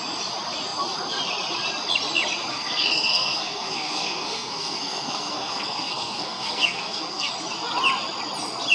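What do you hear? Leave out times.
Outdoor wetland field sound of wild birds.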